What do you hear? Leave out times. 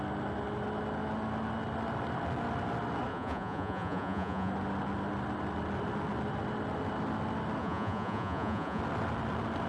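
Boost-up tuned Subaru WRX STI (VAB) turbocharged EJ20 flat-four, heard from inside the cabin at full attack: the engine rises in pitch through each gear and drops back at the shifts and under braking, over and over.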